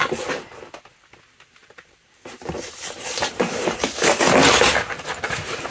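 A cardboard LEGO set box being handled and torn open, the card flaps scraping and the plastic-bagged bricks inside shifting and rustling. A short burst of handling, a dead gap, then a longer stretch of scraping and rustling with a sharper knock in the middle of it.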